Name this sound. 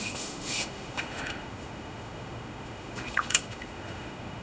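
knife sharpening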